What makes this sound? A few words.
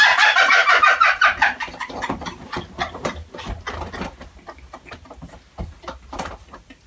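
laughter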